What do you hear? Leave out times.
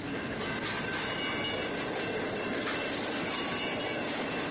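Double-stack container freight cars rolling past at trackside: a loud, steady rumble of steel wheels on rail, with a few faint, steady high ringing tones.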